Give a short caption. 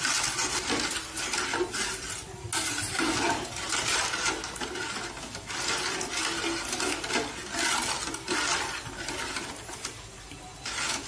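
Metal spoon stirring liquid chocolate agar pudding mix in an aluminium saucepan, scraping and clicking unevenly against the bottom and sides of the pan.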